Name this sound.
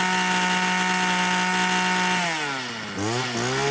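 brush cutter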